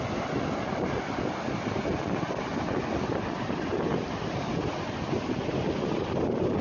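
Strong storm wind buffeting the microphone, with surf washing over the sand; the rush swells louder near the end.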